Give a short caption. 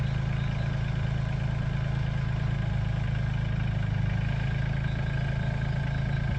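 Compact tractor engine running under load while the tractor maneuvers with a loaded front-loader grapple, its engine note stepping up and down several times. A faint steady high whine runs alongside.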